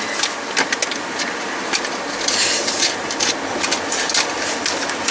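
Steady road and engine noise inside a moving car's cabin, with a scattering of light, sharp clicks and taps.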